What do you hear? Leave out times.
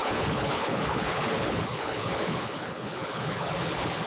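Sea waves washing and breaking against a rocky shore in a steady rush, with wind buffeting the microphone.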